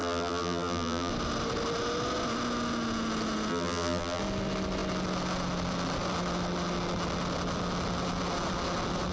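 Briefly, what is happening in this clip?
Supersport racing motorcycle engine at race speed over loud, steady wind rush on the onboard microphone.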